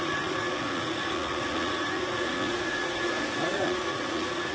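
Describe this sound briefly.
Kärcher K 3.30 electric pressure washer running steadily with a high, even motor whine, its water jet hissing against a car's body as the dusty car is pre-rinsed.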